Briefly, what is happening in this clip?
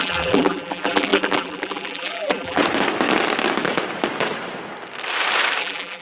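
Aerial fireworks display.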